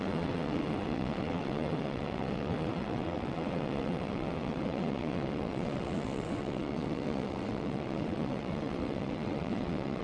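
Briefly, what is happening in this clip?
Freight train passing, with steady wheel-on-rail noise from its wagons.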